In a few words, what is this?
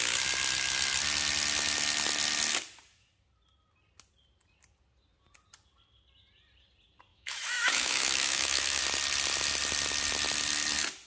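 impact driver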